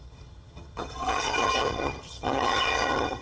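A metal pipe scraping as it is slid through the motorcycle's frame, in two long strokes with a ringing tone from the pipe.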